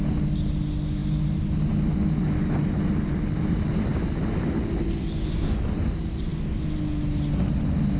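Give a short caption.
Electric motor and pusher propeller of a Ranger 2400 RC plane, heard from its onboard camera with wind rushing past.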